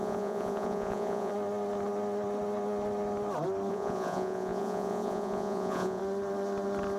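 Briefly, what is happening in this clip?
RC model boat with an OS nitro engine and four 90 mm ducted fans, running at a steady pitch.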